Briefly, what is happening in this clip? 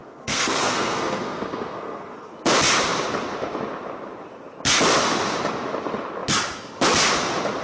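Aerial fireworks shells bursting in quick succession in a professional display.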